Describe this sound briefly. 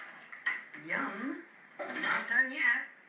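Electric mixer running steadily at speed, beating white chocolate and flour into a whipped egg-and-sugar brownie batter.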